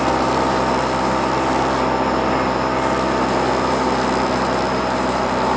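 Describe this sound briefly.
Morane-Saulnier MS.880B Rallye's flat-four piston engine and propeller droning steadily in cruise flight, heard inside the cabin with rushing air noise.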